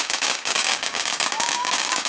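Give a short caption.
Fireworks fixed to the back of a homemade go-kart crackling, a dense rapid run of sharp pops that goes on without a break.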